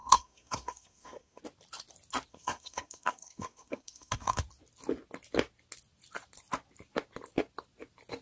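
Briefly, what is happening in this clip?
Close-miked biting and chewing of crumbly, powdery chalk.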